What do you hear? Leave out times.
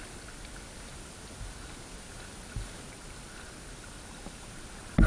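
Double-bladed kayak paddles dipping into calm river water: a few soft splashes and drips.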